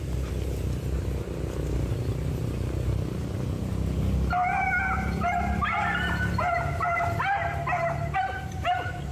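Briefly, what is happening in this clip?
Hunting beagle giving tongue in high yelps.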